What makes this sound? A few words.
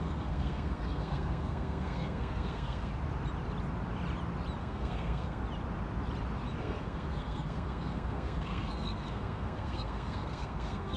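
rumble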